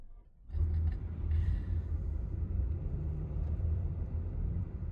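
Car road noise: a loud, steady low rumble that cuts in suddenly under a second in, with a brief tyre hiss about a second later as an oncoming car passes.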